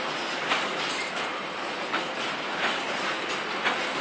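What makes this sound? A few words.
freight train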